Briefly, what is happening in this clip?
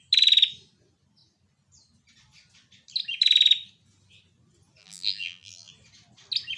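Female ashy tailorbird (prenjak kepala merah) calling vigorously: repeated sharp, high chirps delivered in quick groups of two to four.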